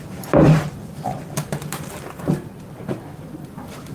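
A single thump about half a second in as a heavy bacon-wrapped, mince-covered cauliflower is set down on a grill grate, followed by a few light clicks and handling sounds as it is shifted into place.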